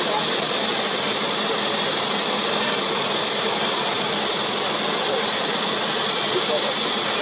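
Steady chorus of forest insects: a continuous, high-pitched buzzing drone in several layered bands, unchanging throughout.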